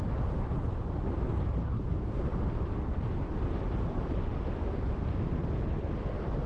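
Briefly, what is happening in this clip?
Steady wind rush on the microphone of a camera riding on a moving bicycle.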